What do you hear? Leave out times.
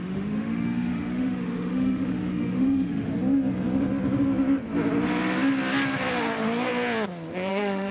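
Rally car engines driven hard on a gravel stage, revving up and dropping back at each gear change.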